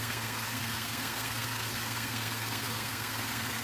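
Beef, cucumber and carrot stir-fry sizzling steadily in a frying pan, over a steady low hum.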